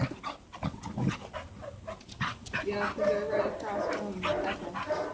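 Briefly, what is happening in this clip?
Two dogs play-wrestling.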